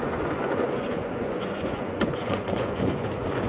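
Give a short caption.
Longboard wheels rolling over asphalt, with wind buffeting the microphone and a few sharp knocks.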